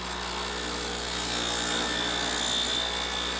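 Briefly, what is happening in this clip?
Electric table saw running and ripping a wooden board, a steady motor hum under the noise of the blade cutting wood.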